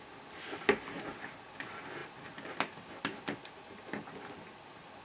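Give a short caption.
Scattered sharp clicks and light knocks of a coaxial cable with metal F connectors and a splitter being handled on a tabletop.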